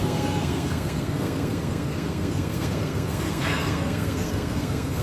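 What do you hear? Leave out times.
Woodmaster Master-T4 five-axis CNC machining centre running, its spindle and router bit carving wooden chair seats.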